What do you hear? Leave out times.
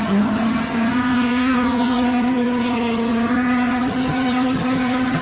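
Rally cars driven hard, heard in three separate clips cut one after another. In each.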